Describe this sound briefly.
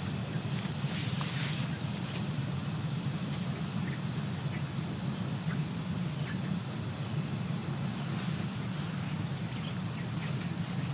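Steady high-pitched trilling of a cricket chorus over a low, even background rumble.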